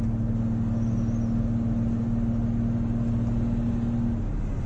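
Truck engine droning steadily, heard from inside the cab while driving. About four and a half seconds in, the engine note drops to a lower pitch as the revs fall.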